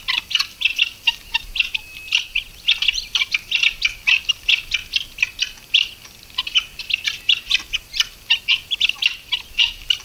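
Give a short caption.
Birds calling.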